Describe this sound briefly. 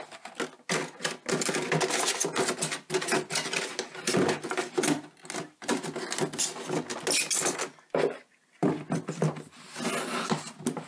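Clear plastic packaging tray being handled.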